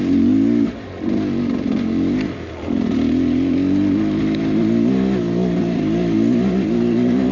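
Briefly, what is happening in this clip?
Beta X-Trainer 300's two-stroke single-cylinder engine being ridden on a trail, revving up and down with the throttle.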